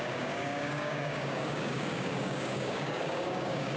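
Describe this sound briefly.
Many stock-mini demolition derby car engines revving and running at once, a loud, continuous din whose pitch keeps rising and falling as the drivers rev.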